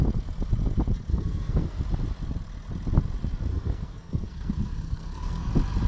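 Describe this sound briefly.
JCB backhoe loader's diesel engine running under load, swelling and easing as the machine works, with irregular low knocks throughout.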